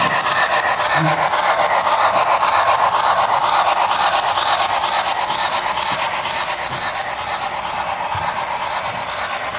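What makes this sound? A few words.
model train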